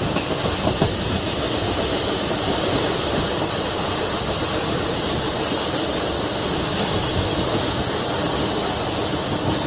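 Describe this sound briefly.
Passenger express heard from its own open coach doorway, running through a station at speed without stopping. The wheels make a steady rumble on the rails, with a few faint clicks.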